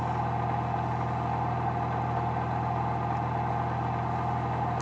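Bedini SSG pulse motor running steadily, its magnet rotor spinning at speed while the transistor-switched coils pulse: an even hum with a brighter buzz above it.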